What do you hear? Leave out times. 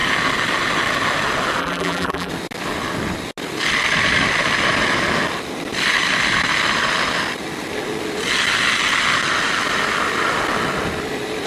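Turning gouge cutting the inside of a spinning ash bowl on a wood lathe.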